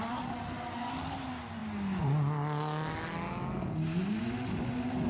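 Racing car engine revving hard. Its pitch climbs, drops sharply about halfway, holds, then climbs again near the end.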